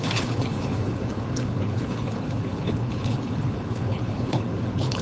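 A person chewing a mouthful of burger and fries with the mouth closed: soft wet mouth sounds with a few small clicks, over a steady low hum.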